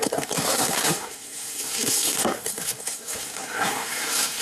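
Hands rummaging in a cardboard shipping box packed with foam packing peanuts: rustling of the foam and cardboard with several sharp knocks and clicks, the loudest about two and a half seconds in.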